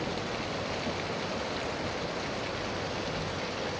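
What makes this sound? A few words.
rain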